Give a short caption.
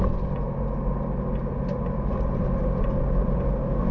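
Car driving on the road.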